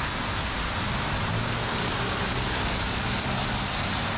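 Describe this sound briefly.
Road traffic in the rain: vehicles go by on a wet street.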